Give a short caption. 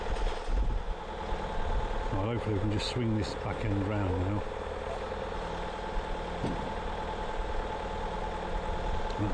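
A crane's engine running steadily at a constant speed, with wind rumbling on the microphone.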